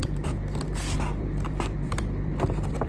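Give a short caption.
Kraft-paper envelope being handled.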